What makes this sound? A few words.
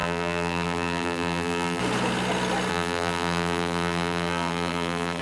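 boat engine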